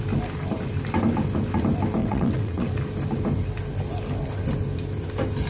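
Tofu and dried-shrimp fritters sizzling steadily in hot oil in a frying pan. A metal spatula scrapes and taps against the pan a few times in the first half.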